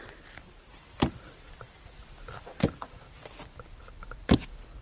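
Three sharp taps on a tabletop, about a second and a half apart, with fainter ticks between them: pieces or dice knocked down on the table during a game.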